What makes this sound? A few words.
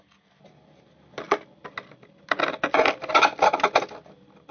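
handling noise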